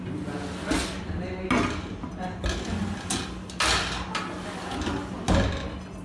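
Stainless steel wire basket pull-out drawer being slid open and pushed shut, the wire basket rattling and clanking against the cabinet as it stops, with several sharp knocks a second or two apart.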